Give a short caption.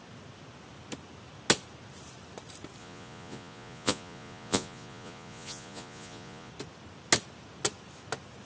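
Sharp wooden knocks and cracks from dead branches being struck and worked by hand: about a dozen single hits, spaced unevenly.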